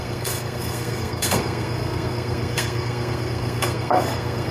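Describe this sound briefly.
Kitchen knives knocking and clicking on wooden cutting boards while octopus and onion are sliced, with utensils clinking against a bowl: scattered, irregular strokes.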